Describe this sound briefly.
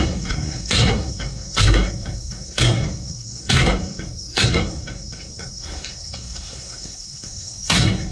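Hand hammer striking the steel hub of a tractor-trolley wheel during a tyre change.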